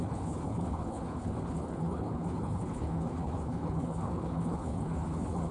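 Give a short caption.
Tokyo Wan Ferry car ferry under way, its engines making a steady low drone over an even rush of wind and churning wake water.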